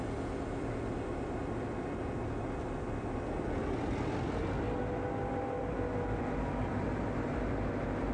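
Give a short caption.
Two-stroke EMD diesel engines of CIÉ 141 class locomotives B141 and B142, running steadily at low power.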